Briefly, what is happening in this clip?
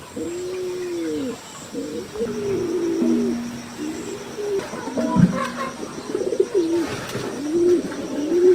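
A dove cooing.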